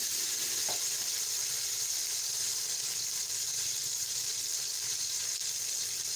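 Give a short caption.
Onion rings and freshly added chopped tomatoes sizzling in hot oil in an aluminium pressure cooker as they are stirred with a wooden spoon.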